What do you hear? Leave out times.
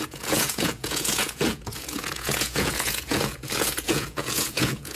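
Slime being poked and squeezed by hand, giving scattered sticky pops and crackles.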